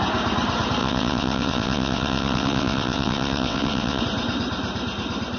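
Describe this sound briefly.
Cub Cadet 1772 garden tractor's 17 hp Kubota diesel engine running.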